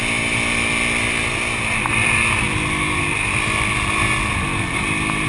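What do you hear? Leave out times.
Yamaha YZ450F's single-cylinder four-stroke engine running under way, heard from on the bike.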